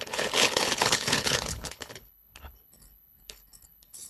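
A plastic packaging bag crinkling as it is handled for about two seconds, then a few light metallic clinks from thin bangle bracelets.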